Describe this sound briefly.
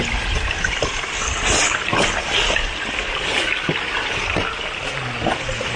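Small mountain waterfall, water trickling and splashing steadily over rocks, with scattered short sharp ticks.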